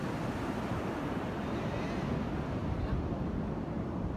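Steady wash of sea surf with wind rumbling on the microphone.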